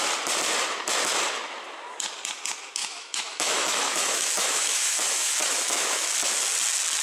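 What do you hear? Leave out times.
Aerial fireworks display.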